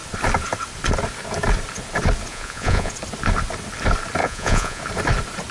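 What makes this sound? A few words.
footsteps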